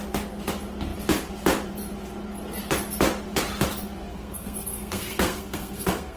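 8-ounce Venum boxing gloves punching an Everlast heavy bag: a run of sharp thuds at an uneven pace, about two a second, often in quick pairs.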